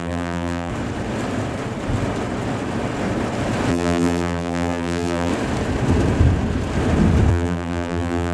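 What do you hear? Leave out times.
Steady rain with rumbles of thunder from a thunderstorm.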